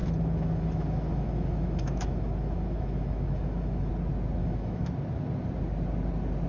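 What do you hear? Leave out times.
Truck engine and road noise heard inside the cab while driving at steady speed: a constant low drone, with a few short clicks.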